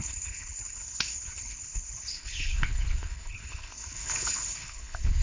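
Steady high-pitched insect buzz, like crickets, over a low rumble and a few faint rustles; the low rumble grows louder near the end.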